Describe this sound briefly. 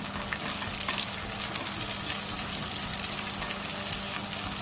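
Sliced onions, capsicum and green chilies sizzling in hot olive oil in a non-stick pan over high heat while being stirred with a silicone spatula.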